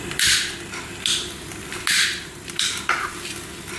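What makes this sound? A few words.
spirit burner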